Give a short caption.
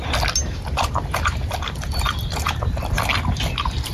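Dog eating shredded vegetables from a bowl.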